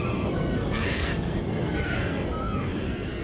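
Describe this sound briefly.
Birds chirping and calling repeatedly, many short downward-gliding notes, over a steady outdoor background hiss and a thin, steady high-pitched tone.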